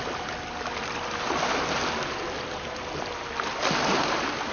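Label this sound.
wind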